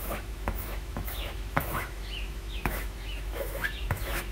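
Soft scraping and swishing of a small spreader working chalk paste through a fine mesh stencil on fabric, with several light clicks as the tool taps and lifts.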